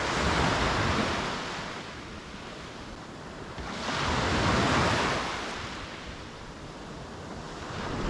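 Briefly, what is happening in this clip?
Mediterranean sea waves breaking on a beach and washing up the shore, one after another.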